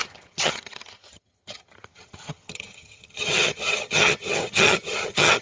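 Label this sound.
hand saw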